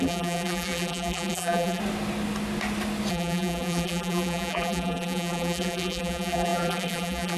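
A plastic card worked under the edge of a tablet's display to pry it off its adhesive without heat, giving a handful of sharp clicks and ticks, the loudest between one and two seconds in and others near three and five seconds. A steady low hum runs underneath.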